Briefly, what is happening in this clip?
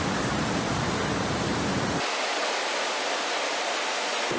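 Steady rush of a fast-flowing river over rocks, its tone changing abruptly several times.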